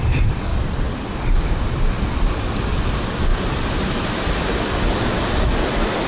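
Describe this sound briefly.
Creek water rushing steadily over a rocky cascade into a pool, a constant hiss.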